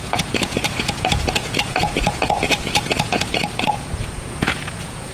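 Wooden pestle pounding in a bamboo-tube mortar: quick, sharp knocks about six a second that stop about three and a half seconds in, followed by one more knock about a second later.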